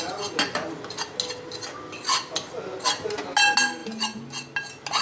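A spoon stirring and scraping black peppercorns dry-roasting in a small metal pan, with frequent clicks and a quick run of sharp ringing clinks a little past halfway.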